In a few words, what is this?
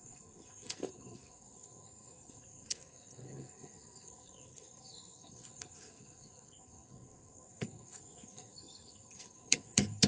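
bamboo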